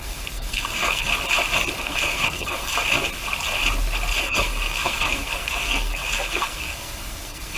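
Water splashing and lapping, a busy watery patter that picks up about half a second in and eases off near the end, over a steady low rumble.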